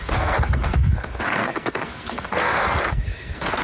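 Footsteps crunching in deep snow: a run of soft, irregular crunches.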